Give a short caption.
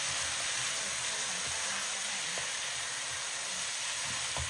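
Pork liver sizzling in hot oil in a wok as it is stir-fried, with a spatula now and then scraping and knocking against the pan.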